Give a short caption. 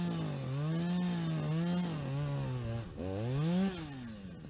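Chainsaw engine revving.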